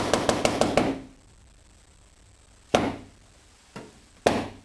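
A wooden staff (the theatre's brigadier) struck on the stage floor. A quick run of knocks stops about a second in, then three spaced single knocks follow, the middle one softer, each ringing briefly: the French theatre's traditional knocks announcing the start of a scene.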